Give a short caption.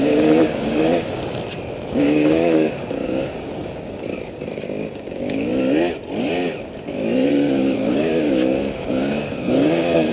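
Dirt bike engine heard from on board, its pitch rising and falling over and over as the throttle is opened and shut.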